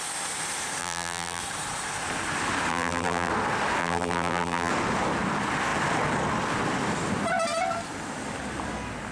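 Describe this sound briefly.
A bunch of road-racing bicycles rushing past, tyres and freewheels hissing.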